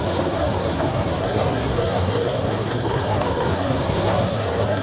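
Praga 6x6 trial truck's engine running steadily at low revs as the truck crawls slowly over a steep dirt mound.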